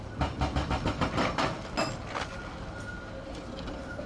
an excavator with a pneumatic hammer crushing a concrete wall. trams rolling nearby.
23 November 2012, ~15:00